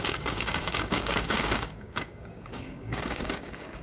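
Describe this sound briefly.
Plastic wrapping of a pack of cotton pads crinkling in irregular bursts as the pads are pushed out into a glass jar.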